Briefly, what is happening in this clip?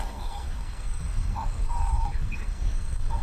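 Cape buffalo cropping grass close by.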